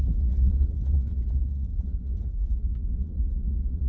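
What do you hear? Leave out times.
Mitsubishi Grandis minivan heard from inside the cabin while driving: a steady low rumble of engine and road noise, with a few faint ticks scattered through.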